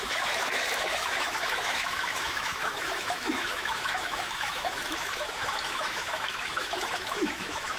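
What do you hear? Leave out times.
Shallow stream water trickling, with small splashes and sloshing as people wade through it, dragging a mosquito net along the bottom.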